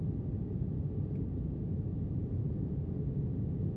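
Steady low rumble of cabin noise inside an Airbus A320-232 descending on approach, from its IAE V2500 engines and the air rushing past the fuselage.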